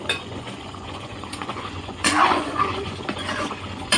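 A spoon scraping and clinking against a pot as chicken curry is dished out. There is a small clink just after the start, the loudest scrape and clink about two seconds in, and another clink near the end.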